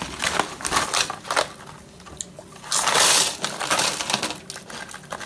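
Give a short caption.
Plastic food pouches crinkling as they are handled and folded, in several bursts with short pauses between.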